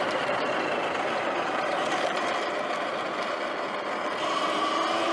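Sur-Ron Light Bee X electric dirt bike under way: the motor and drivetrain whine, shifting in pitch with speed, over a steady rush of noise from wind and knobby tyres on dirt.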